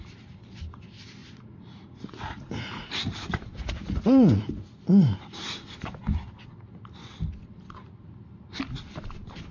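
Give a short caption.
A dog playing with a rope toy, giving several short whining calls that fall in pitch, with panting and scuffling noise between them.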